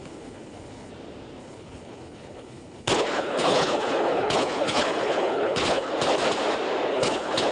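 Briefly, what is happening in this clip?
Handguns fired by several shooters at once on an indoor range.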